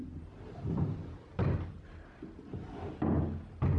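Wooden dresser drawers being pushed shut by hand, each closing with a thud. One closes about one and a half seconds in, and two more close in quick succession near the end.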